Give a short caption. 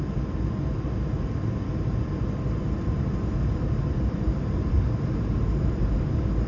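Jet airliner cabin while taxiing onto the runway: a steady engine hum and rumble that grows slowly louder, with a few faint tones drifting in pitch.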